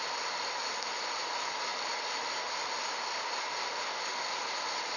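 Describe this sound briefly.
Hot-air coffee roaster running steadily, its fan and heater blowing air through the tumbling coffee beans mid-roast.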